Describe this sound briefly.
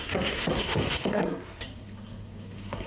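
Wire balloon whisk beating creamed butter and sugar in a glass bowl: rapid clinking and scraping of the metal wires against the glass.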